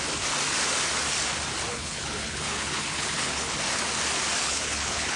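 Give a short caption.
Water foaming and rushing along the hull of a moving boat, with a steady low engine hum underneath and some wind on the microphone.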